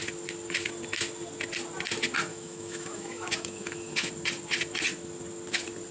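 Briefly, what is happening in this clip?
Kitchen knife chopping a red onion on a plastic cutting board.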